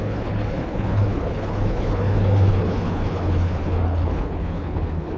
Soundscapes > Urban
20250513 0928 viaduct phone microphone
atmophere, field, recording